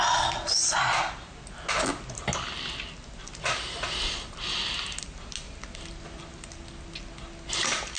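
A large raw prawn's shell crackling as it is peeled by hand, then sucking noises as the meat is sucked out of the tail shell. A run of sharp shell cracks comes near the end.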